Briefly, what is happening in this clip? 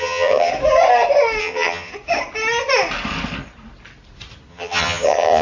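An eight-month-old baby laughing and squealing in repeated high, warbling runs.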